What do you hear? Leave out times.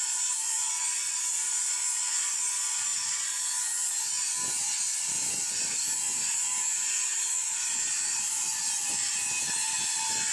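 Steady, loud high-pitched hiss of metalworking in a wrought-iron workshop.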